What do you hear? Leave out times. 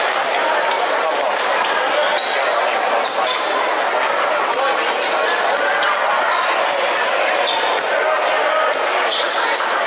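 Indoor basketball game: a basketball bouncing on a hardwood court amid a steady mix of players' and spectators' voices, all echoing in a large hall.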